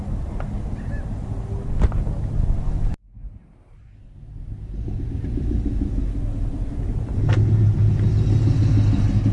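A classic car's engine running with a low rumble at slow speed, growing stronger near the end as the car rolls past. The sound drops out suddenly for about two seconds partway through, then fades back in.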